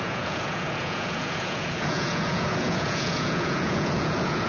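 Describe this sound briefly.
KC-135 Stratotanker's CFM F108 turbofan engines running: dense steady engine noise with a high turbine whine. The sound changes abruptly several times.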